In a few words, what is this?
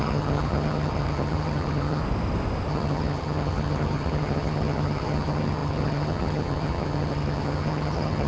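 outdoor ambience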